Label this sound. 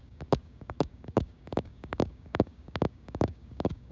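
tapping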